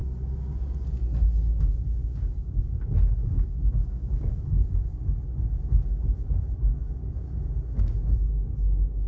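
Low, steady rumble of a car on the move, heard from inside the cabin: road and engine noise.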